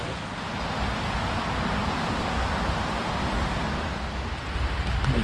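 Steady road-traffic noise from a nearby main road, a continuous tyre rush that swells slightly in the middle and eases near the end.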